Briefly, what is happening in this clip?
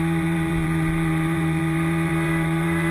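Racing motorcycle engine heard from on board at speed.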